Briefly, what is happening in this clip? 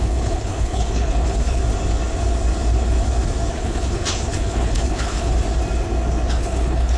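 Ride noise inside an Amtrak passenger railcar rolling along at speed: a steady low rumble with a constant hum, broken by a few scattered sharp clicks.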